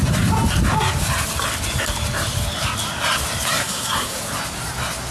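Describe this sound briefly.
Staffordshire bull terriers at play, making short dog sounds.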